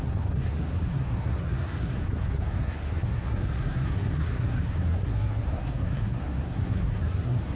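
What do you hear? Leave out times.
City street traffic dominated by motorbikes and scooters running past, a steady low rumble of many small engines.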